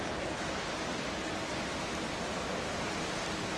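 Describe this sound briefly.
Steady rushing noise of a Boeing 787-10's jet engines on arrival, mixed with wind noise, with faint engine tones that slowly drop in pitch.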